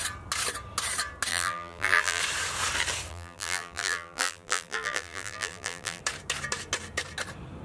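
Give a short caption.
A hand trowel scraping and rubbing over wet concrete in repeated, irregular strokes as a patch in a concrete deck is spread and smoothed.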